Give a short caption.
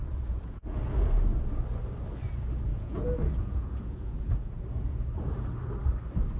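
Steady low hum of the fishing boat's engine running, with indistinct voices of people on deck coming and going over it.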